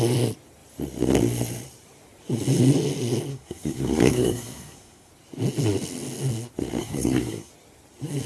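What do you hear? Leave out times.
Golden retriever puppy snoring in her sleep.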